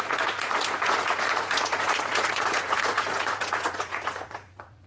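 Audience applauding at the end of a talk, the clapping dying away near the end.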